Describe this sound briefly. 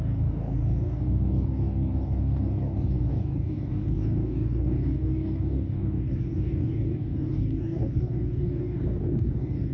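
A Ferrari's engine idling loud and steady.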